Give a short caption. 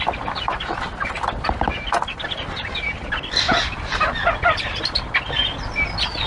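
Crested wood partridges (roulrouls) and their chicks calling: many short high peeps.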